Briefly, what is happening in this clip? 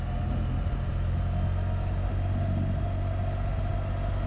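Can-Am Spyder three-wheeled motorcycle's engine running steadily at low speed as the trike moves off and rides along.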